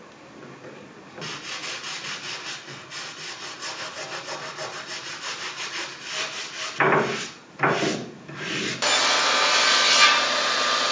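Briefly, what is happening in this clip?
A paper towel rubbed back and forth in quick strokes over a pipe-clamped, glued-up wooden panel.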